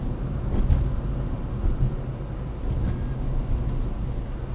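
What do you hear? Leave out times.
Steady low rumble of a car driving on the road: engine and tyre noise, with a few short knocks from bumps along the way.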